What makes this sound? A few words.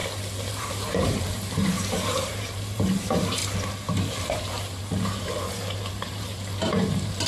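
frying meat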